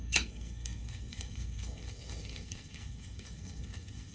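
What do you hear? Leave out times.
Small screwdriver turning a screw into the metal light-tunnel bracket of a DLP projector's optic block.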